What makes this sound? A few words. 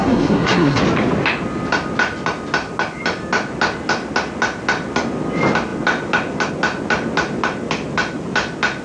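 hammer on anvil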